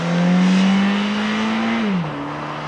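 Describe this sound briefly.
2013 Subaru BRZ's 2.0-litre flat-four boxer engine accelerating hard away.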